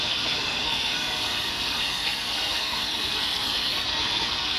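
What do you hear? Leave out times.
Large sawmill bandsaw, driven by a stationary engine, running steadily while its blade saws trembesi (rain tree) timber.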